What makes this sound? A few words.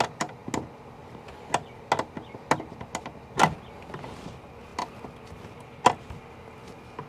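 wrench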